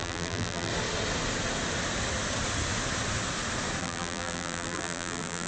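Waterfall tumbling over rocks into a pool on a hill stream: a steady, even rush of water.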